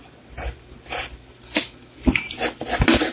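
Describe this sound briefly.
Wooden pencil scratching on paper in a run of short, irregular sketching strokes, faint.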